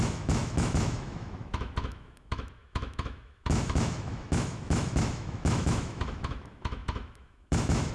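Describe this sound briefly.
Fireworks bursting in repeated volleys.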